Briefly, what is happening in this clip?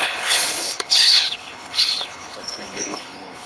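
Indistinct voices with a few short bird chirps.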